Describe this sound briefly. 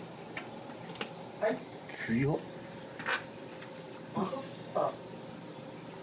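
Crickets chirping steadily, a high pulsing trill that runs on without a break, with a few faint clicks and short muffled sounds over it.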